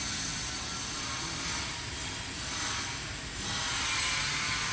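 TIG welding arc hissing steadily while running the root pass on a carbon steel pipe, rising and falling slightly a couple of times.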